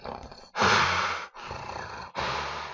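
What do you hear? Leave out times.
A person roaring like a monster.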